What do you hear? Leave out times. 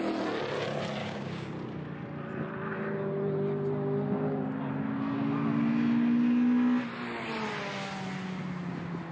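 Cars lapping a race track, several engine notes overlapping and rising and falling as the drivers accelerate, shift and lift off.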